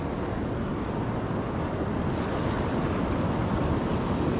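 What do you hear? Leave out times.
Rough sea surf breaking and foaming over rocks.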